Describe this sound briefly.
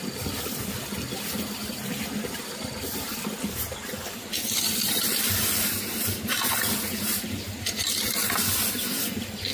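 Dry grass mulch rustling and scraping as it is raked and spread over bare soil, in a series of separate strokes.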